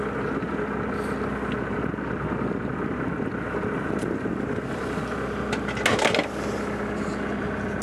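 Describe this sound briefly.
Fishing boat's engine running steadily under the deck.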